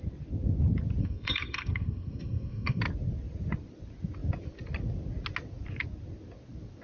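Metal parts of a 14.5 mm anti-aircraft heavy machine gun clicking and clinking as they are handled and fitted together by hand. There are scattered sharp clicks, with a louder metallic clank that rings briefly about one and a half seconds in.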